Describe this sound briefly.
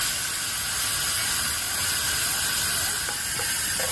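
Steady hiss of vegetables stir-frying in oil in a small pan on a portable gas stove.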